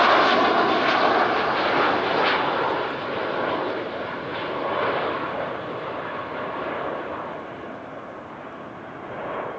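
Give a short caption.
Boeing 737-300 airliner's CFM56 turbofan engines on landing approach, flying past overhead.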